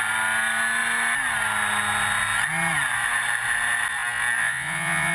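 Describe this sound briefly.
Electric motor and propeller of a FunCub RC plane, heard from a camera on board, whining steadily with a rush of wind. The pitch shifts with the throttle.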